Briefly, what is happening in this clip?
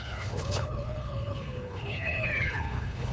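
Kittens meowing.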